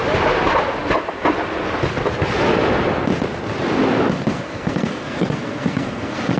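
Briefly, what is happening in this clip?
Aerial fireworks display: shells bursting in the sky.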